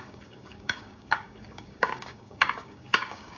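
A metal spoon stirring a dry breadcrumb mixture on a ceramic plate. Each stroke scrapes and ticks against the plate, at an uneven rate of about two strokes a second.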